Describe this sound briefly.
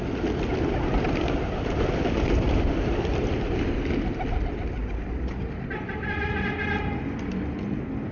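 A flock of pigeons flapping past close overhead and coming in to land.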